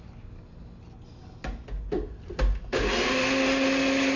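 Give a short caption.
Personal bullet-style blender whipping cream and horseradish into whipped cream: a few clicks and knocks as the cup is fitted onto the base.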